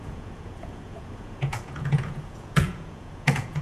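Keystrokes on a computer keyboard as a passphrase is typed in: about six separate key clicks, starting after a quiet second and a half.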